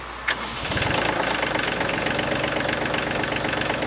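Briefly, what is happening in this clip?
A click.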